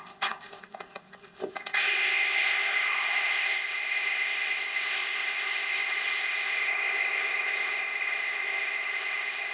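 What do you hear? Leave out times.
Metal lathe drilling a 9 mm hole into the centre of a spinning metal bar, with the drill fed from the tailstock. It makes a loud, steady machining whine with a high ringing tone.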